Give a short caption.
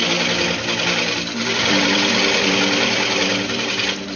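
A hollowing tool cuts inside a spinning root-wood vase on a wood lathe: a continuous rasping, hissing cut.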